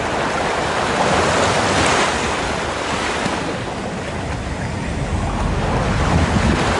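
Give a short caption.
Sea surf breaking on a sandy beach.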